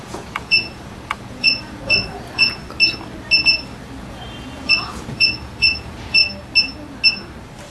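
Touchscreen keypad of a GL3 oxygen facial machine beeping once for each key pressed as a password is entered: about a dozen short high beeps in two runs with a pause between them. A few sharp clicks come before the first beeps.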